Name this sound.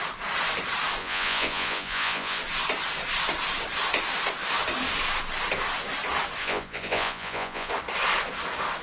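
plastering float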